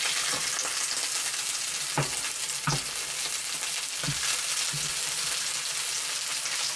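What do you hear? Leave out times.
Almond-flour-crusted haddock fillets sizzling in hot coconut oil in a skillet, a steady hiss.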